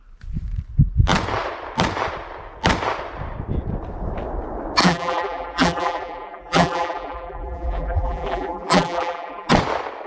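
Pistol shots in a practical-shooting course of fire: eight shots spaced well under a second apart, in three bursts of three, three and two, with pauses of about two seconds between bursts.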